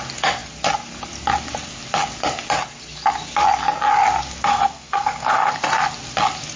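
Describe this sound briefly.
A spatula scraping and knocking against a wok and its wire mesh insert as chopped garlic is stirred in hot oil, over a low sizzle of frying.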